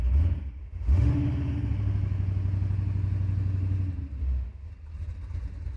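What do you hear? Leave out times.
1965 Dodge Coronet 500's V8 engine running at idle with a loud, deep rumble as the car backs out and pulls away.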